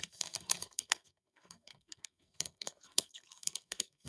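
Close mouth sounds of a man chewing buffalo chicken cheese dip: wet clicks and lip smacks, densest in the first second, then scattered.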